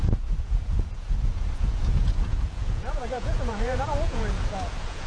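Wind buffeting the camera microphone: a rough, low rumble throughout. A voice speaks briefly in the middle.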